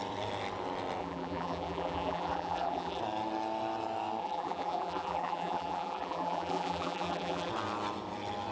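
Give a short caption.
Several Grand Prix racing motorcycles running hard around the circuit: their engines form a loud, continuous, overlapping note that rises and falls as the bikes accelerate, shift and brake.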